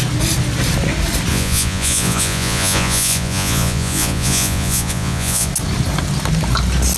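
Felt-tip marker drawing on the rough-carved wood of a barong mask: many short, scratchy strokes in quick, uneven succession as the sketch lines are traced over.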